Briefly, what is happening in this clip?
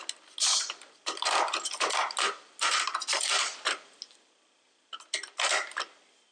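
AA batteries being pushed one by one into the spring-contact battery compartment of a plastic trail camera.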